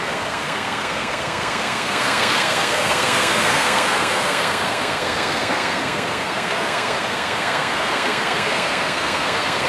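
Ocean surf breaking and washing in a steady rush, swelling louder for a couple of seconds about two seconds in.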